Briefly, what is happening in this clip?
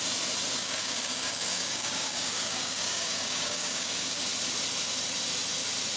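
Daewoo Mynx 540 CNC vertical machining center powered up: a steady hiss with a thin high whine, while the spindle head travels down and back up on its Z axis.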